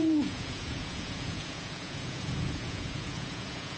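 Heavy rain pouring down steadily on trees and paving, with a low rumble underneath.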